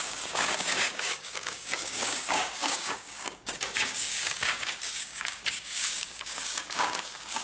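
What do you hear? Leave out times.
Paper and plastic rustling and crinkling as a cellophane-wrapped pack of kraft paper envelopes, sheets of A4 paper and a large B4 kraft envelope are handled, in irregular loud crackles.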